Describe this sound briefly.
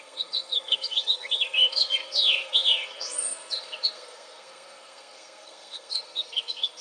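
House finch singing: four long, rapid warbling phrases of jumbled notes, some sweeping up high.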